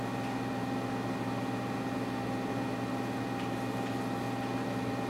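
Steady low hum with a fainter high whine over a light hiss: room tone with an electrical or fan hum.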